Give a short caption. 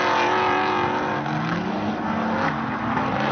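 Drift cars sliding sideways under power: several engines revving up and down, their pitch rising and falling with throttle and shifts, over continuous tyre screech.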